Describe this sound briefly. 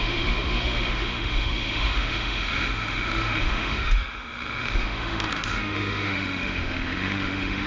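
Motocross bike engine under racing load, heard from the bike itself, its revs rising and falling over and over with throttle and gear changes.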